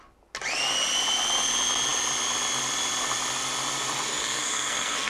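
Small push-top electric food chopper pureeing canned diced tomatoes. The motor winds down just after the start, is pressed on again about half a second in with a rising whine, runs steadily for about four and a half seconds, then winds down near the end.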